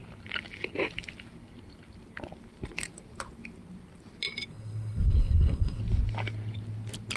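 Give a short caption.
A person chewing and eating mouthfuls of chocolate-chip cookie from a plate with a fork.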